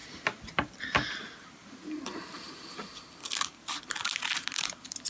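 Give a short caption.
Foil wrapper of an Upper Deck Portfolio hockey card pack crinkling and tearing as it is opened by hand.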